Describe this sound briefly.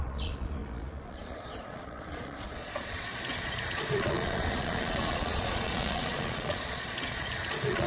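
Skewers holding whole sturgeon being set into the notched steel rails of a charcoal mangal grill.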